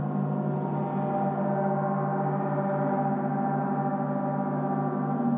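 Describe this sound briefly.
A gong sounding continuously in a gong bath.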